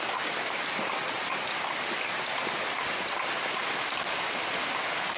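Sharp, regular footsteps clacking on a paved path, about two and a half steps a second, over the steady rush of a mountain stream.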